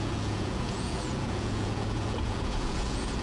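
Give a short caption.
Car engine running with road noise, heard from inside the cabin as the car pulls off the road to stop.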